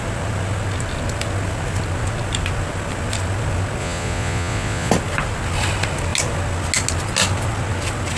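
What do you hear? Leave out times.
Paper pieces and a small stack of notepads being handled on a paper trimmer's board.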